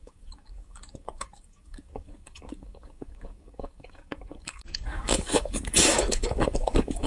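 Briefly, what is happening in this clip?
Close-miked mouth sounds of a person biting and chewing crunchy sweets: a quick run of crisp crunches, a sparser patch.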